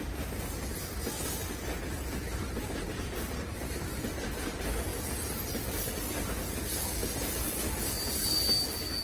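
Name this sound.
freight train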